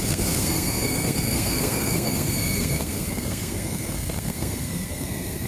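Bee Challenger e-bike's 750 W electric motor whining steadily under wide-open throttle, with wind and tyre noise underneath.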